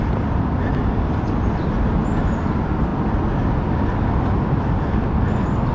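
Steady city road-traffic noise, a continuous even rumble with no single event standing out.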